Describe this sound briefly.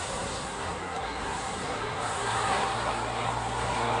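An engine running steadily.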